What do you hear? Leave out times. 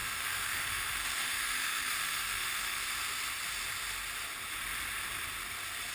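Harley-Davidson Sportster V-twin running steadily at road speed, heard through a steady rush of wind over the handlebar-mounted camera's microphone.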